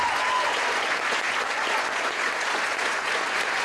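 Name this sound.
audience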